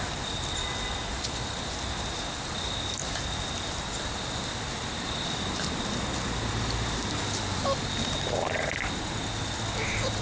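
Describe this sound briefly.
Puppies whining and yelping.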